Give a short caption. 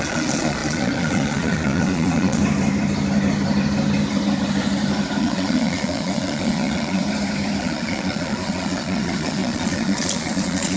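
A Chevrolet pickup truck's engine idling steadily, a constant low hum.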